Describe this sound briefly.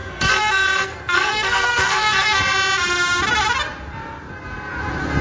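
Multi-tone 'telolet' horn of an Indonesian tour bus playing a quick tune of stepped notes.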